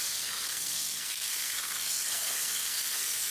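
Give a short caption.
Garden hose spray hitting an air-conditioner condenser coil: a loud, steady hiss of water spattering on the metal fins as the clogged coil is washed clean.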